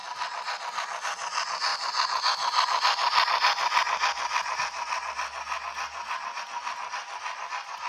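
Model railway train, a steam-outline locomotive hauling lit Pullman coaches, running close past on track: a steady rolling rattle of wheels on rail with rapid clicking and a constant motor whine.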